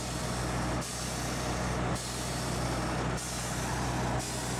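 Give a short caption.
Compressed air hissing in repeated short bursts as a Volvo truck's air suspension is let down, over the steady hum of its idling diesel engine.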